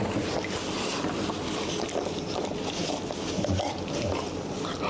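Paper towel rustling and crinkling in uneven strokes as a newborn Rottweiler puppy is rubbed dry in it by hand.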